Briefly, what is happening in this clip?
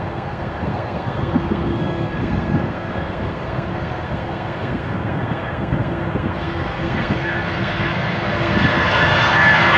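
Jet airliners taking off at full thrust. A twin-engine Airbus A330's engine noise grows louder as it rolls and climbs away, its whine sliding down in pitch as it passes. After an abrupt cut, a Boeing 737 climbing out makes the same loud, falling jet sound.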